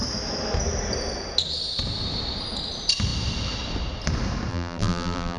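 A basketball bouncing on a hardwood gym floor as a player dribbles it up the court, with irregular sharp bounces and high-pitched sneaker squeaks.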